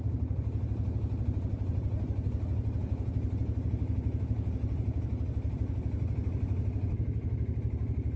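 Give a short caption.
A river boat's engine running steadily, a loud, even, low drone that does not change.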